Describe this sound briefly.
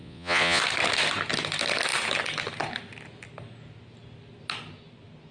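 Plastic snack wrappers crinkling as a multipack is handled and opened, in three stretches of rustling with short pauses between them.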